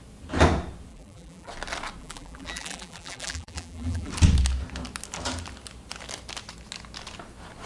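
A small clear plastic bag of screws crinkling as it is handled, among short handling knocks; the loudest knock comes about half a second in, with a dull thump near the middle.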